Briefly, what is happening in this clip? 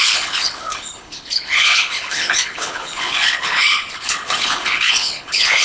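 Channel-billed toucan bathing in a water bowl.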